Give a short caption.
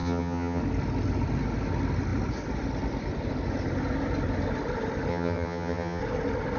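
Combine harvester engine idling steadily.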